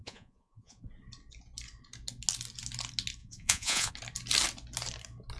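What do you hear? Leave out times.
Foil trading-card pack wrapper being torn open and crinkled, preceded by light clicks of cards being handled.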